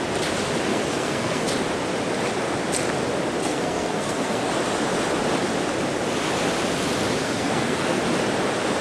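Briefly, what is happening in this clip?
Ocean surf breaking on a sandy beach: a steady rush of waves.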